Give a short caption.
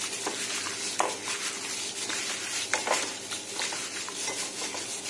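Sliced eel being mixed by a plastic-gloved hand in a ceramic bowl of honey, lemon, salt and pepper marinade: irregular wet mixing with small clicks of the pieces against the bowl.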